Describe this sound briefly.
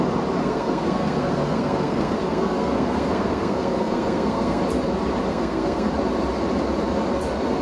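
Frankfurt Pt-type tram heard from inside the passenger compartment, with its running noise steady throughout.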